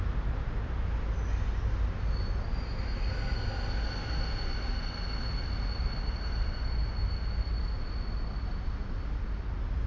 Märkisches Ufer, Mitte, Berlin, Germany - trains
across the river Spree there is a beautiful train tracks curve, trains groan area, cargo train
Sonopoetic paths Berlin
September 2015